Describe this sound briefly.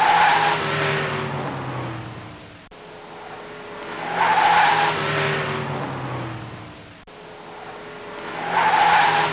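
A 2014 Volvo S80 T6 driving past: engine and tyre noise swell to a peak and fade.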